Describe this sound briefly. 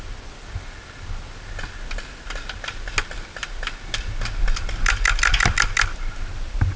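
Paintball marker firing.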